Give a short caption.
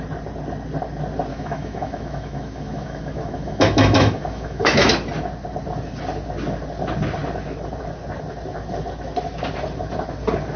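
Knocks and clatter of kitchen things being handled during cleaning.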